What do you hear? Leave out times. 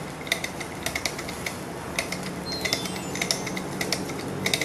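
Small glass-and-metal Stirling engine being turned over by hand to get it running: irregular light metallic clicks and clatter from the flywheel and piston linkage.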